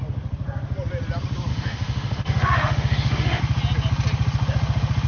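A four-wheeler's engine idling with a steady low, even putter. It becomes louder about halfway through, and voices sound over it.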